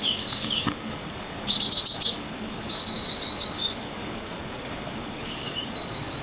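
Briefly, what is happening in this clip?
Great tits calling.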